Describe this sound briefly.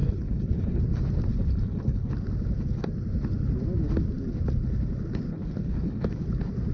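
Boat motor running steadily under way, with wind buffeting the microphone.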